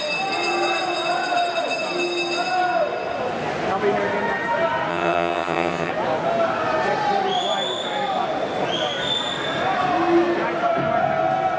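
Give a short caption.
Swim-meet crowd and teammates shouting and cheering, many voices at once, echoing in an indoor pool hall.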